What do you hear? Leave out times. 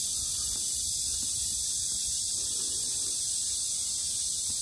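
Steady, high-pitched chorus of insects, unbroken throughout, with a low rumble underneath.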